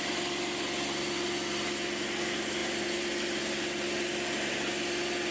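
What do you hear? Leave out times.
Diesel farm tractor engine running loudly and steadily.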